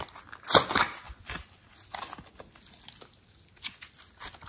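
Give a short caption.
Thin plastic cups crinkling and crackling as fingers squeeze and peel soft clay out of them, in irregular bursts with quiet gaps.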